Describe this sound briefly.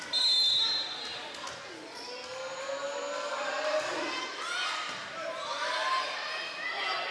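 Spectators' voices filling a gym.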